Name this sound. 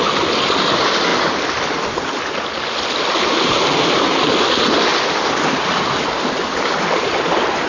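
waves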